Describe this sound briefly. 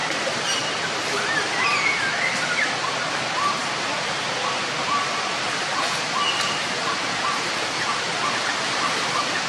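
Outdoor ambience.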